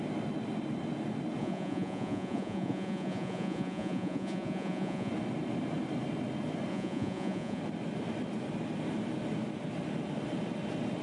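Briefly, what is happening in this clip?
Steady cabin noise inside a Boeing 777-300ER on descent: a dense rushing of airflow with the hum of its GE90-115B jet engines.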